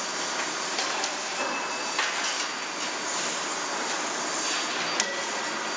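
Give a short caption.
Steady loud din of forging machinery, broken by a handful of sharp, irregularly spaced blows of a hydraulic die forging hammer striking red-hot steel connecting-rod blanks in the dies.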